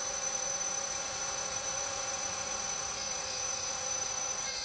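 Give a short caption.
Dremel rotary tool running at high speed with a small end-mill bit, milling slots in a hard PVC sheet: a steady high whine made of several constant tones, with cutting noise that rises and falls as the bit is fed through the plastic.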